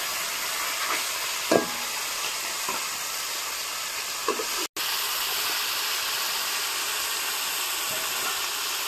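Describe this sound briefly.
Marinated loitta (Bombay duck) fish sizzling in hot mustard oil in a wok: a steady, even hiss with a few small pops.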